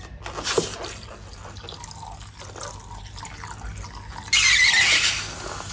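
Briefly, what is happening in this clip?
Liquid slime mixture being poured and squeezed into a bowl: soft drips and small wet squelches.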